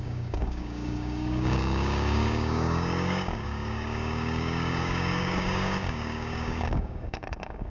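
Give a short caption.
Four-cylinder sports car's exhaust heard close to its twin tailpipes at speed. The engine pulls hard up through several gears, its pitch rising through each gear and dropping at each shift.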